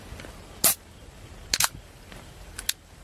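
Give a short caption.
Aluminium drink can opened by its ring-pull.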